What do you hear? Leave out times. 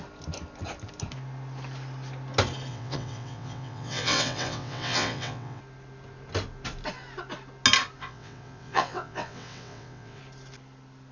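Kitchen work: pots, pans and cutlery clinking and knocking in scattered strokes, over a steady low hum.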